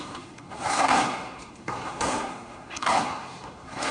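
Metal queen excluder grids scraping and sliding against each other as one is moved on the stack. Three short scrapes come about a second apart.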